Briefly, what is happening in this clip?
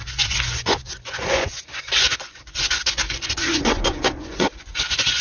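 Hands rubbing and scratching at masking tape on a tyre and alloy wheel rim, in short, irregular strokes with small clicks and crackles, pausing briefly a few times.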